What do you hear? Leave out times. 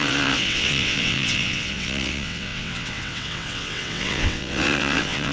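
Dirt bike engine being ridden hard, its note climbing and falling again and again as the throttle is worked, heard from the rider's helmet camera with wind rumble and rattling.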